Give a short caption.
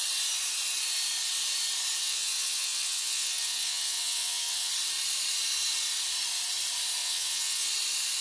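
Corded electric hair clippers running steadily while shaving short stubble off a scalp, giving an even high hiss with a faint motor hum underneath.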